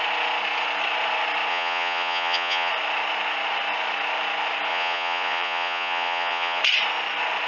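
Steady background hiss with no tool running, and one sharp knock about seven seconds in.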